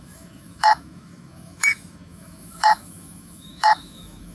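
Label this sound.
metronome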